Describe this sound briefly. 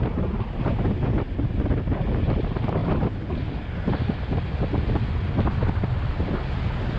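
Wind buffeting the microphone over the low rumble of a moving vehicle, with frequent knocks and rattles.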